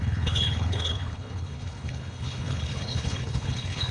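Small motorcycle engine running steadily at low revs, a low, even putter, as the bike rolls down a steep, muddy dirt slope.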